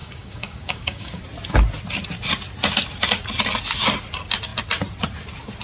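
Scattered small clicks and ticks of a small screwdriver on screws and the plastic housing as screws are taken out of a clamp meter's circuit board, with one low thump about one and a half seconds in.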